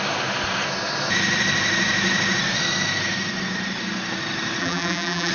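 A vacuum runs steadily at a hose held beside the bit, and from about a second and a half in a cordless drill runs at a steady high whine, boring a pilot hole into the top of a diesel fuel tank.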